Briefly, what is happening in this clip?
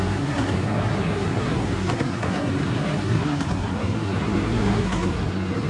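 Radio-controlled 4x4 scale off-road truck running as it crawls over dirt, its motor droning steadily with revs that rise and fall.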